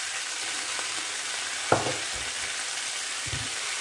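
Vegetable slices sizzling steadily in oil in a frying pan, with a single sharp knock about two seconds in.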